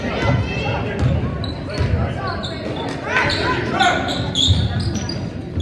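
A basketball being dribbled on a hardwood gym floor, a low bounce about once a second, among voices of players and spectators echoing in the gym.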